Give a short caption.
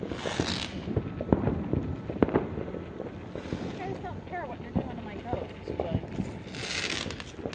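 Fireworks and firecrackers going off along the street: a dense run of sharp bangs and crackling pops.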